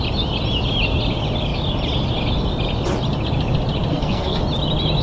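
Many birds chirping at once in a dense, continuous chatter, over a low steady rumble.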